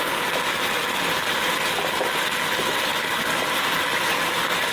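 Glass pot of pork frying on a portable stove, a faint steady sizzle, with a few soft taps as sliced squash and okra are dropped into the pot.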